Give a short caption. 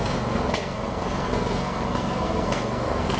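Craftsman LT1000 riding mower engine running steadily.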